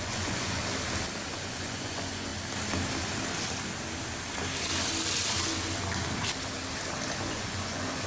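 Water running from a bathtub tap, pouring steadily into a filling tub.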